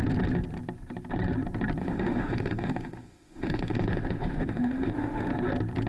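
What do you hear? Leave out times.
Traxxas Stampede radio-controlled truck driving through snow, its motor and gears whining steadily as heard from a camera mounted on the truck.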